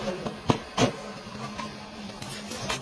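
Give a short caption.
Hammer striking car-body sheet metal: two knocks.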